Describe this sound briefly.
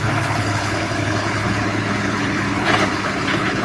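Same Diamond 265 tractor's six-cylinder diesel engine running steadily under load while pulling a Maschio Gabbiano HD 5000 rotary harrow through tilled soil.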